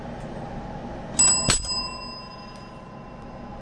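A small metal bell struck twice in quick succession about one and a half seconds in, then ringing out with a clear high tone that fades over a couple of seconds.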